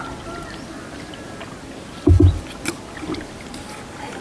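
A bamboo pole working a wooden river boat: one short, low double knock a little over two seconds in, over quiet river ambience.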